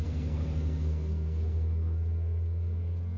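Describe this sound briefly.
Alexander Dennis Enviro 400 double-decker bus's diesel engine heard from on board, a deep steady rumble whose note rises and falls as the bus drives through its gears.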